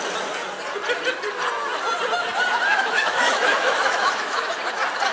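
Audience laughing, many voices chuckling together at a steady level.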